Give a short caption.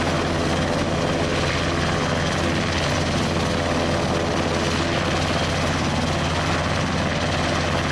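NH90 helicopter's twin turboshaft engines and main rotor running on the ground as it taxis: a steady, loud drone with a rush over it and a faint high whine that comes and goes.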